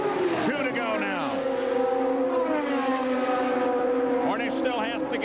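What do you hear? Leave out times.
Indy cars' V8 engines at racing speed going past.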